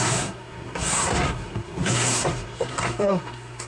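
Rummaging: short rustles and light knocks of things being moved and picked up, three or four bursts about a second apart.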